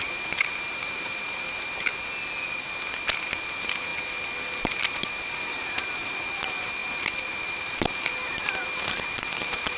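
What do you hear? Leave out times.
Scattered sharp clicks and snips of small hand tools working on a circuit board: flush cutters trimming component leads, and the board and tools being picked up and set down on the bench. A faint steady high tone runs underneath.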